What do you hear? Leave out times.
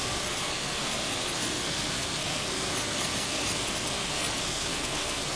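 Sunflower seed hulling and sorting machinery running: a loud, steady rushing noise of seeds pouring through chutes and over vibrating sieves, with a faint steady tone underneath.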